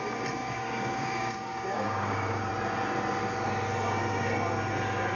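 Chevalier FSG-1224AD surface grinder running under power: a steady machine hum with a high whine, joined about one and a half seconds in by a deeper, louder hum that holds steady.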